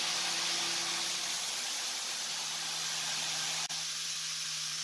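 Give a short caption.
Belt grinder starting up.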